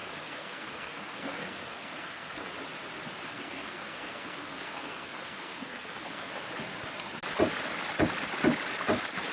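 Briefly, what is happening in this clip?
A forest stream and small waterfall rushing steadily.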